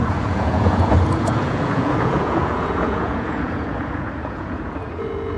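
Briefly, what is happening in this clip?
Telephone ringback tone heard through a phone's speaker.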